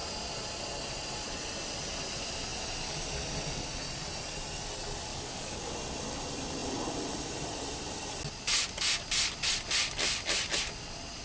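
Cooled wort streaming from a hose into a glass carboy, a steady splashing hiss as it lands on the foam. Near the end comes a quick run of about eight short hissing bursts, then a click.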